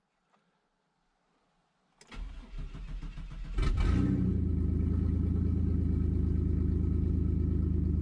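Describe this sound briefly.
Straight-piped 1996 GMC Sonoma engine with no catalytic converters being started.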